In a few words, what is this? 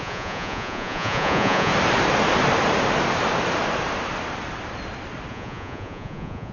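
ocean waves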